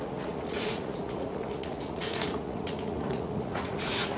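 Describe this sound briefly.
Scattered rustles and crackles, like handling or clothing noise close to the microphone, over a steady hiss with a faint steady hum.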